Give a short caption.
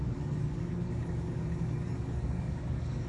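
Steady low background rumble with a faint steady hum running through it.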